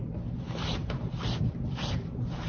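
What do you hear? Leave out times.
Fabric strips rustling and rubbing as they are pulled through the loops of an Amish knot rag rug.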